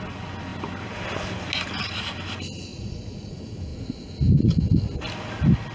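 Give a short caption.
Mostly quiet.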